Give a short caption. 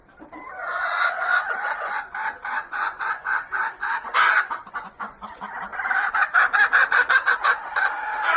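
Chickens, hens with a rooster, clucking in long runs of rapid clucks, with a few short pauses.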